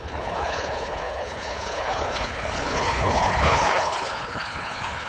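Saab JAS 39 Gripen's single jet engine as the fighter lands and rolls out on the runway. The jet noise swells to its loudest about three and a half seconds in as the aircraft passes. A thin whine then falls in pitch as it moves away.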